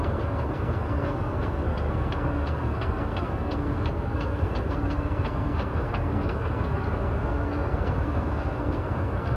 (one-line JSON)
{"title": "Hi-Crush Proppant Frac Sand mine, Wyeville, WI, USA - Hi-Crush Frac Sand extraction and loading", "date": "2013-05-05 16:30:00", "description": "Wisconsin has the most suitable sand in the country for the oil frac boom. Billions of pounds of this sand is being sent to wells in PA. Displacing land from one part of the country for profit in another part.", "latitude": "44.04", "longitude": "-90.41", "altitude": "279", "timezone": "America/Chicago"}